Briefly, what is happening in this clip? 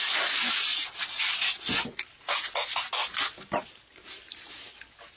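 A boxed gift being unpacked by hand: repeated irregular rustling, tearing and scraping of cardboard and packing.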